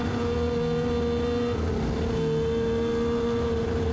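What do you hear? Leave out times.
Onboard sound of a 600 micro sprint car's fuel-injected Yamaha R6 inline-four motorcycle engine at racing revs. The engine note climbs and drops off several times as the driver gets on and off the throttle around the oval.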